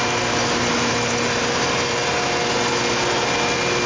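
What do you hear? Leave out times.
Dry ice pelletizer running steadily while producing pellets: a continuous machine hum with a few held tones over a broad hiss.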